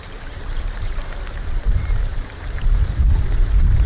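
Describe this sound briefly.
Steady rain falling on a pond's surface, a continuous hiss of drops on water.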